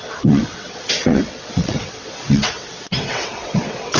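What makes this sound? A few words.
footsteps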